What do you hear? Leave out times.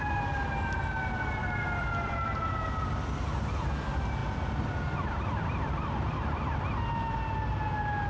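Fire truck siren wailing.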